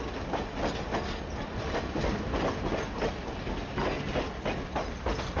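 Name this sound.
train wheels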